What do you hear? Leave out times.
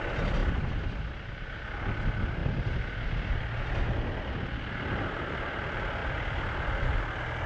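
A vehicle on the move.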